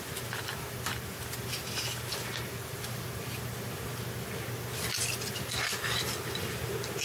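Several scattered sharp clicks and small cracks as the plastic case of a microwave's high-power relay is pried at with pliers, the strongest about four and a half and five and a half seconds in, over a steady low hum.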